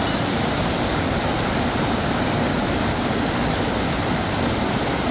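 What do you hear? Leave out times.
Loud, steady rush of a fast whitewater mountain stream tumbling over rocks.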